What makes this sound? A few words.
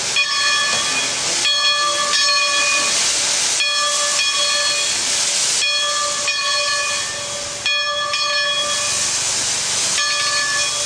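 steam locomotive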